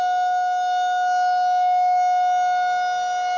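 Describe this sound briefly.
Federal Signal 2001-SRN 12-port DC tornado siren sounding a steady, unwavering tone during a siren test. The loudness swells and fades as the rotating horn sweeps toward and away.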